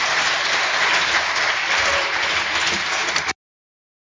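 Audience applauding faintly, a steady patter of clapping that cuts off suddenly about three and a half seconds in.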